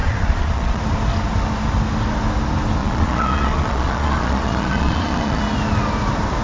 Tempelhofer Feld, Berlin, Deutschland - early evening ambience, at the poplar trees
place revisited in August
(Sony PCM D50, Primo EM172)